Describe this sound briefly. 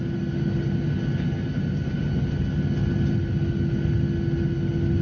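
Passenger jet cabin noise: the engines run at a steady low setting, an even loud rumble with several constant humming tones, while the airliner taxis after landing.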